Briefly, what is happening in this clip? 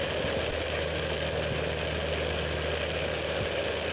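Onions and sausage frying in oil in a billy can on a wood gas stove: a steady sizzle over a low, even hum from the burning stove.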